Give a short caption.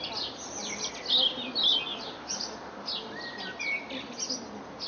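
Several garden birds singing and calling in quick, overlapping chirps and trills, over the steady hiss of light rain.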